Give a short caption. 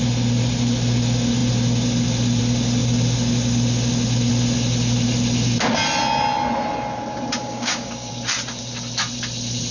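A steady drone.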